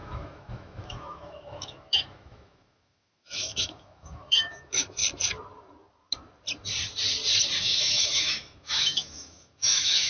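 Close-up eating sounds of a man picking apart a chicken head with his fingers: scattered sharp smacks and small cracks, then longer hissing sucks at the bones about six seconds in and again near the end.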